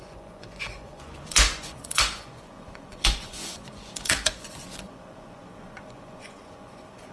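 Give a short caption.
Thin laser-cut plywood model parts handled, with about six sharp wooden snaps as pieces are popped out of their sheet and pressed together.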